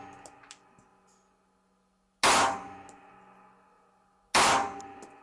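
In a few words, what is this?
pistol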